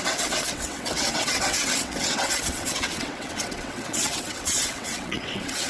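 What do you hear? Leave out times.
A thin knife blade sawing and rubbing its way through a thick sheet of thermocol (expanded polystyrene) in many short strokes.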